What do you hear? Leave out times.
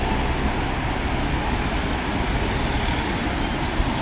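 Steady city street traffic noise, a low rumble of passing vehicles.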